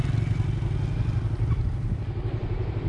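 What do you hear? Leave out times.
Motorbike engine running at low speed, a steady, rapid, low pulsing.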